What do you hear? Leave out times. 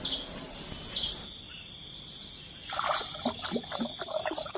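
Forest insects such as crickets chirring in steady, high, even tones, with short pulsed trills now and then. Scattered clicks and knocks run under them.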